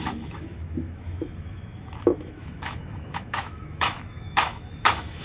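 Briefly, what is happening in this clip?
A safety match struck again and again on the side of a matchbox.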